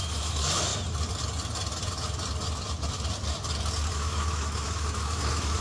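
Drag race car engines idling at the starting line, a steady low rumble, with one brief sharp burst about half a second in.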